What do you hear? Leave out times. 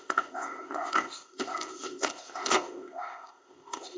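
Sheet-steel case of a computer power supply being handled and gripped, giving a run of sharp metallic clicks and knocks.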